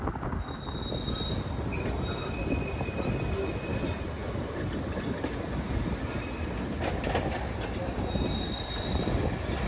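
Darjeeling Himalayan Railway toy train running over a steady rumble, its wheels squealing on the rails in high-pitched tones that come and go, several pitches at once, from about half a second in.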